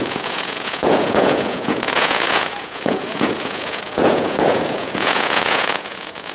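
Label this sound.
fireworks cake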